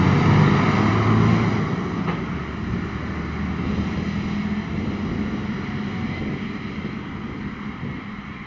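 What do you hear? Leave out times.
Fire engine driving past.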